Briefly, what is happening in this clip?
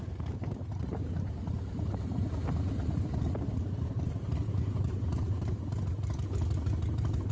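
Motorcycle engine running steadily while riding along.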